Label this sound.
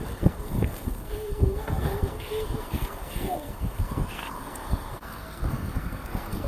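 child's voice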